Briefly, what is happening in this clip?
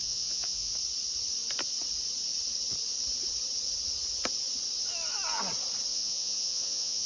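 Steady, high-pitched chorus of insects singing in the surrounding bush, with a few sharp knocks as the wooden hive boxes are handled and honey bees buzzing around the opened hive.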